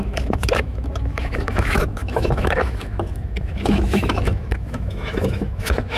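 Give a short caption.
Hands working hoses and parts in a car engine bay: irregular clicks, knocks and scrapes as parts are gripped and moved, over a steady low hum.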